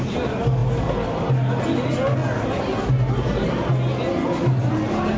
Istanbul, Besşiktaş, dining out
The turkish word KALABALIK is one of the most frequnt ones in use anywhere in Istanbul. It means crowds, accumulation of people, masses, swarming. Here we hear an example of a kalabalık on a thursday night, dining out in Beşiktaş.
23 September 2010, ~22:00